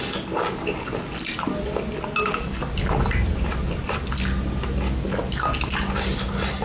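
Close-up eating sounds: a wooden spoon clicking in a ceramic bowl of spicy meatball broth, the broth sipped from the spoon, and chewing. Scattered short clicks and wet bursts.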